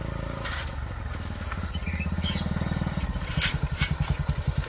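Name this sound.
motorcycle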